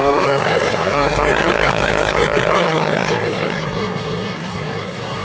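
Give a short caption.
Electric microlight trike's propeller and motor humming in flight overhead.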